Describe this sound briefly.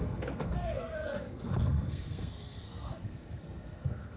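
Centurion tank being winched up a steel low-loader ramp.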